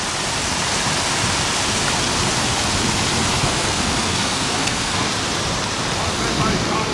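Loud, steady rush of floodwater pouring over a washed-out road edge into the collapse. Faint voices come in near the end.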